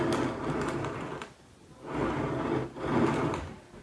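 Candy wrappers crinkling and rustling as a small child's hand rummages through a glass bowl of wrapped chocolates, in two bursts: one of about two seconds, then after a short pause another of about a second and a half.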